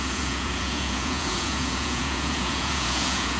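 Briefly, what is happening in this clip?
Jet engines of a taxiing Boeing 777 freighter running at a steady, even level, with a strong low rumble.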